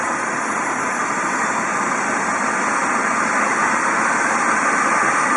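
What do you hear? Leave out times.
Eurocopter EC 135's twin turboshaft engines starting up as the main rotor begins to turn.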